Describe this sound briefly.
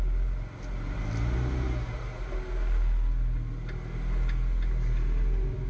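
Jeep Wrangler's engine revving up and falling back again and again as it crawls up a rock slope in low range, over a steady low rumble, with a few sharp clicks.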